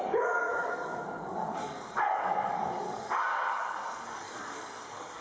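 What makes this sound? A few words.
dog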